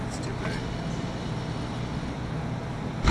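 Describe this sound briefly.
Steady arcade background din.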